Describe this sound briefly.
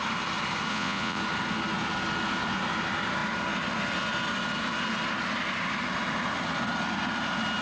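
Eurocopter EC155 helicopter's twin Turbomeca Arriel turboshaft engines and rotors running steadily on the ground at idle: a constant high turbine whine over the rush of the turning rotor.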